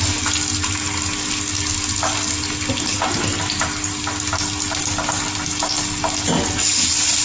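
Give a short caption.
Kofta patties sizzling on a flat iron tawa over a gas flame: a steady high hiss that grows louder a few times as more patties are laid down, with faint small ticks.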